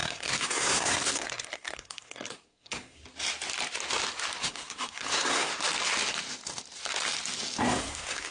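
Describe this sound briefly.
Thin plastic zip-lock bags crinkling in irregular bursts as they are squeezed and opened, with small plastic beads rattling inside them and clicking as they spill out onto the slime.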